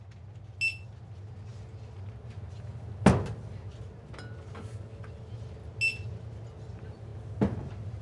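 Checkout barcode scanner beeping twice, short high beeps a few seconds apart, as bottles are scanned. Two sharp knocks, the louder at about three seconds in, sound over a steady low hum.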